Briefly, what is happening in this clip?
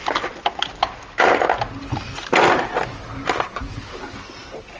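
Irregular clicks and scraping of plastic ignition coil connectors and wiring being handled and pushed onto the coil packs of a BMW M50 engine.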